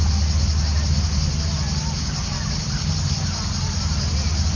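Steady high-pitched insect chorus, an even shrill drone, over a constant low rumble.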